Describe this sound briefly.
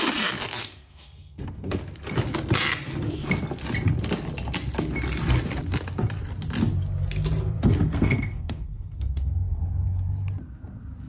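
Close-up handling sounds.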